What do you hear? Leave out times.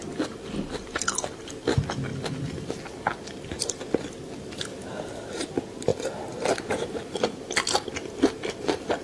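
Close-miked mouth sounds of a person biting and chewing sauce-coated food from a skewer.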